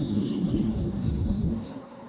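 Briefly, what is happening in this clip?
A trolley-style bus drives past close by, its engine running with a steady low hum.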